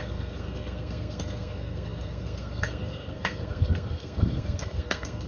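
Fork and spoon clinking and scraping on a plate in short, scattered taps while food is cut and scooped, over a steady background hum. A few dull low thumps come around three and a half to four and a half seconds in and are the loudest sounds.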